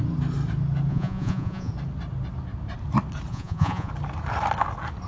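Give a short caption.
Pitbull puppy panting as it tugs at a rubber tire, with scattered knocks and scrapes of rubber and claws on stone.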